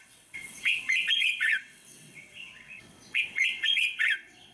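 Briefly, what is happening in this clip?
Red-whiskered bulbul singing.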